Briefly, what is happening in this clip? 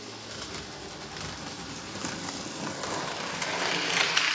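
Model railcar running on the layout track.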